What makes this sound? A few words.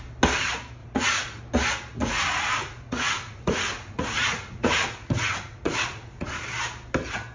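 drywall knife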